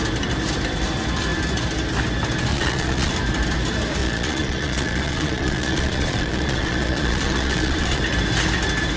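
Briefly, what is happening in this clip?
Steady drone of a car being driven, heard from inside the cabin: engine and road noise.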